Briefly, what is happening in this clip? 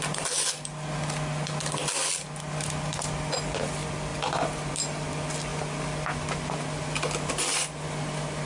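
Metal clinking and clatter of bolts, nuts and hand tools on steel spindle brackets.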